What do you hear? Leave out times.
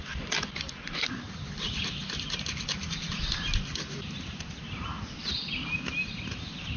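Dry cane cracking and splitting.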